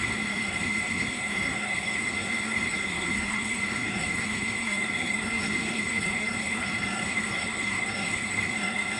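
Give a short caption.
Steady machinery hum with a constant high whine, unchanging throughout.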